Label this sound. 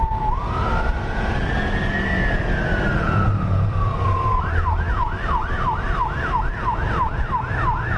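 siren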